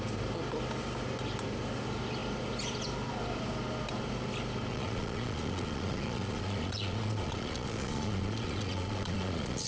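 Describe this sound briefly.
Roosters pecking grain from a steel bowl, with scattered sharp clicks of beaks striking the metal, over a steady low mechanical hum. A few brief high chirps come through now and then.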